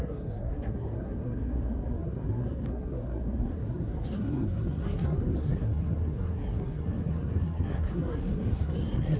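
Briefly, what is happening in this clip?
Steady engine and road noise inside a moving van's cabin, a low rumble throughout, with faint, indistinct talk now and then.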